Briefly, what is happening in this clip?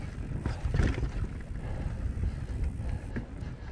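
Mountain bike rolling fast over a dirt and root singletrack: a steady low rumble of tyres on the trail with scattered knocks and rattles from the bike.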